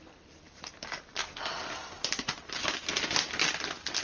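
Plastic packaging (a zip-top bag and the bubble wrap in the box) crinkling and rustling as it is handled: irregular crackles, busiest after the first second.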